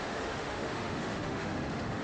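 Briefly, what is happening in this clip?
Loud, steady rush of airflow and propeller noise on the microphone of a keychain camera riding on an electric RC model plane in flight, with no clear motor pitch standing out.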